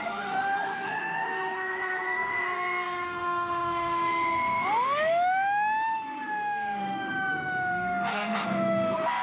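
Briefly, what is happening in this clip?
Several sirens on passing antique fire engines and an old ambulance sound at once.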